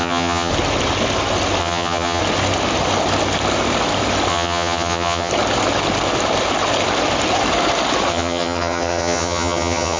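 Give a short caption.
Steady rush of running water as a shallow fish pond is drained.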